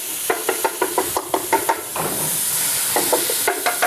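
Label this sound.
stirring pan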